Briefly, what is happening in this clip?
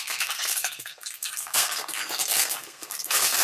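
Foil wrapper of a trading-card pack crinkling and tearing as it is peeled open by hand.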